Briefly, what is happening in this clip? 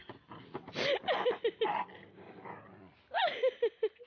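American Staffordshire Terrier puppies growling in rough play.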